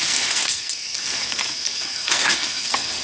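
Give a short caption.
Insects droning steadily at a high pitch.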